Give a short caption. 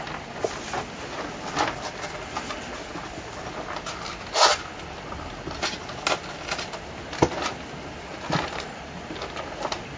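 26-day-old Maine Coon kittens' paws and claws pattering and tapping on a wooden floor and shelf and against a plastic litter tray.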